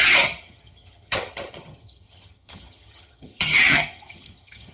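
A metal spatula scraping and knocking in a large iron wok as stewed greens and potatoes are stirred and scooped. There are two short scrapes, one at the start and one about three and a half seconds in, with a few light knocks between them.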